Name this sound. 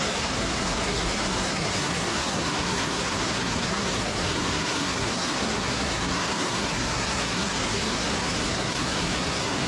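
stream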